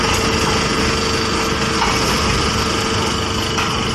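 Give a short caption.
Straw-baling line machinery running steadily, a constant mechanical hum with a few held whining tones and a handful of faint ticks.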